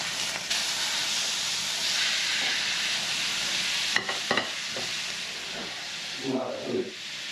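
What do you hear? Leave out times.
Venison backstrap frying in butter in a pan.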